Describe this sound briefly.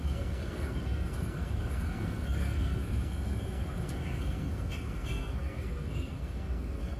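Road traffic heard from a moving vehicle: a steady low rumble of engines and tyres on the road.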